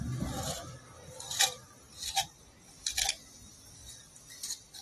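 German Shepherd chewing a stick of sugarcane, the fibrous stalk giving short crisp crunches as it bites down. There are about five separate bites at uneven intervals, most of a second apart, with a couple in quick succession a little past the three-second mark.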